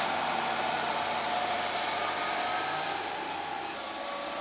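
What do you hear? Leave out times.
Fendt tractor engine working under load as it pushes maize up the silage clamp with a buckrake, its note dropping and rising as the load changes.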